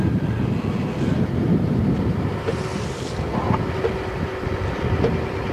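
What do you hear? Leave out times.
Wind buffeting the camcorder microphone over the steady drone of a parasail tow boat's engine.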